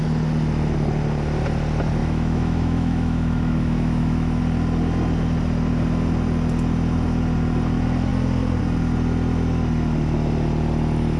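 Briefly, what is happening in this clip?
2004 Suzuki Eiger 400 ATV's single-cylinder four-stroke engine running steadily under load while plowing snow with a front blade.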